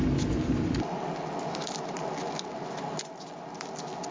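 Foil lid being peeled back from a small plastic tub of Brussels pâté: a scatter of small sharp crackles and crinkles.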